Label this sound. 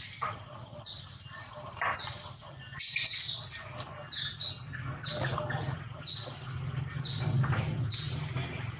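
bird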